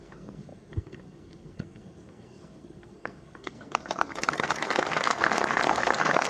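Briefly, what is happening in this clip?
Audience applauding.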